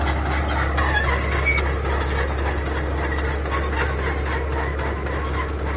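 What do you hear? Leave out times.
Komatsu crawler bulldozer at work pushing and spreading gravel: its diesel engine runs under load as a steady low drone, mixed with the rumble of tracks and moving stone.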